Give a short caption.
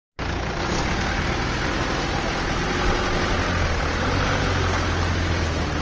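A four-wheel-drive vehicle's engine running at low revs, its hum shifting up and down, under heavy wind noise buffeting the microphone, with a few knocks and rattles.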